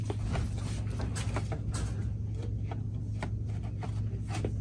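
Steady low hum of a shop interior with scattered light clicks, taps and rustles of small plastic toys and packaging being handled on a shelf.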